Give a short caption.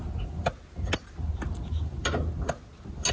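Irregular clicks and knocks, some light and a few louder and fuller, at uneven intervals with no steady rhythm.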